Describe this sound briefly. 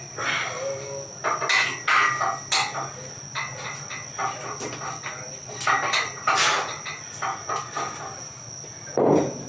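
Iron weight plates clanking and knocking as they are handled and set down.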